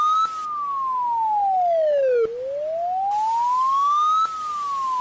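Police car siren in a slow wail: one clear tone rising and falling, peaking about half a second in and again about four and a half seconds in, with its low point near the middle.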